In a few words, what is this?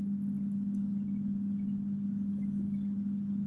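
hum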